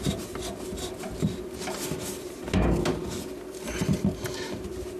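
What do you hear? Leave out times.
Hands working inside a wooden under-sink cabinet: irregular knocks, clicks and scraping of wood, with a few sharper knocks.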